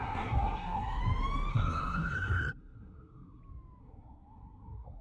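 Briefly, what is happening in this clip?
Emergency-vehicle siren with a rapid up-and-down warble over a low rumble.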